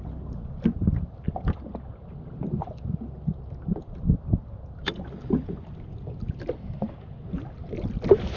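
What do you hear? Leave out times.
Small waves lapping and slapping irregularly against the hull of a drifting jet ski, its engine off.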